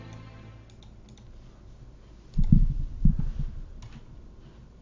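Scattered light clicks of a computer mouse. About halfway through comes a cluster of louder low thumps.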